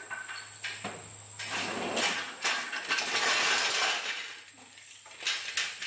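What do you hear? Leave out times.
Metal hand truck clattering and rattling as it is wheeled over a concrete driveway.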